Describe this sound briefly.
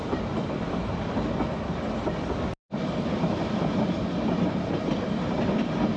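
Manx Electric Railway tramcar running along the line, a steady rumble with wheels clattering over the rail joints and wind on the microphone.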